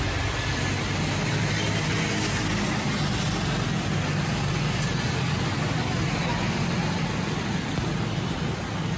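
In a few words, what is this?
engine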